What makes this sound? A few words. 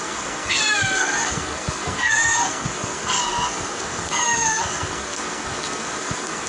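cat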